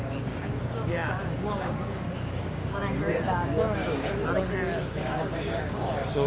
Jackson Family Home, Michael Jackson Fan Interview, 7-26-09, Encino, CA